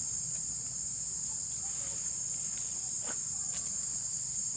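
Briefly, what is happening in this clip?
Steady high-pitched drone of a daytime insect chorus, unbroken throughout.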